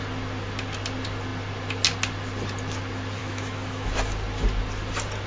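Light clicks and handling noises from hands working a bundle of wires and picking up a small screwdriver, a few sharp ticks about one and a half seconds in and a cluster of dull knocks and ticks between three and a half and four and a half seconds in, over a steady low hum.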